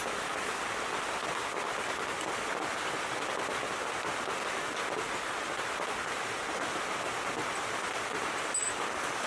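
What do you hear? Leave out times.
Metal hand tools working on a diesel engine's valve gear during assembly: a few light clicks.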